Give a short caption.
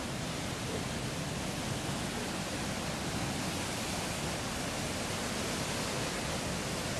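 Swollen floodwater rushing past in a steady, even wash of water noise.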